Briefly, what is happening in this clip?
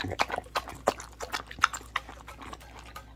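A Welsh corgi eating from a stainless-steel bowl.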